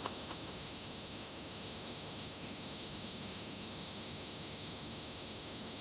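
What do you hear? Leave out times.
Chorus of cicadas making a steady, high-pitched hiss with no break.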